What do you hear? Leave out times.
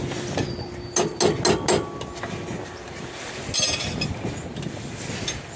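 Light metal-on-metal taps on the turbocharger's band clamp of a Detroit Series 60 diesel, struck so the clamp seats and closes evenly as it is tightened. There is a quick run of three taps.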